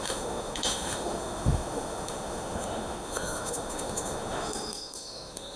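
Small lidded jar of acrylic nail powder mixed with pigment being handled and shaken in the hand: scattered light clicks and taps at uneven times, with a cluster near the end.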